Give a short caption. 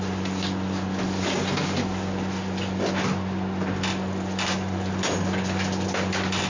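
Thin plastic fodder trays being handled and set onto growing shelves: a string of irregular light clatters and knocks. A steady low hum runs underneath.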